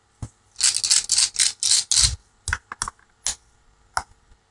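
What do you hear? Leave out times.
Small sharp clicks and taps from handling a carbon-fibre quadcopter frame, small screws and a hex screwdriver on a work mat, in several short flurries with gaps between.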